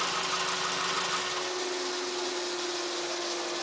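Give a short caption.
1936 Indian Four's air-cooled inline four-cylinder engine running steadily at idle.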